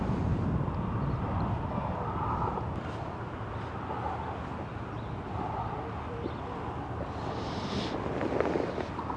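Steady riverbank ambience: a low rumble of noise, like wind on the microphone, with faint indistinct sounds over it and nothing loud.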